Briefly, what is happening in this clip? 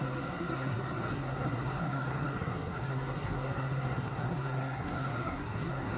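Series 85 diesel railcar running steadily at speed, heard from inside the front car: a constant diesel engine drone mixed with wheel and rail noise.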